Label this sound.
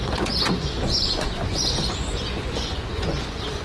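car door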